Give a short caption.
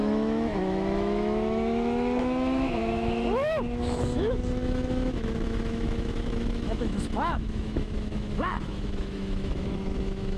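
Suzuki GSX-R1000 inline-four motorcycle engine accelerating through the gears, heard from on the bike.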